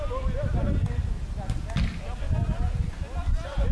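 Players' voices calling out across a football pitch, distant and indistinct, over a low rumble, with a sharp knock about two seconds in.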